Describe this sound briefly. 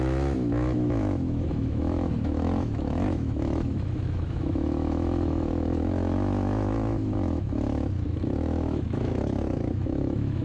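Honda CRF250X dirt bike's single-cylinder four-stroke engine running hard, its pitch rising and falling as the throttle is worked on a rough trail. Bits of clatter as the bike rides over the ruts.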